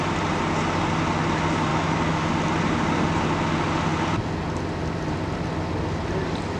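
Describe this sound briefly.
Heavy emergency vehicles' engines idling with a steady rumble.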